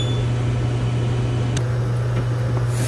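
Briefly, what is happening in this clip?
Steady low electrical hum of a running appliance.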